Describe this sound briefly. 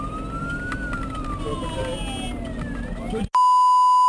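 Fire engine's siren wailing, rising and falling slowly, over the engine and road rumble heard from inside the cab.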